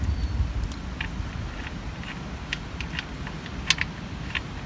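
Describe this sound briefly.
A ratchet with a 13 mm socket clinking and knocking against the oil drain plug and oil pan.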